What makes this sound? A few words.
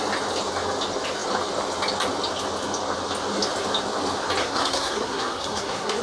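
frying onions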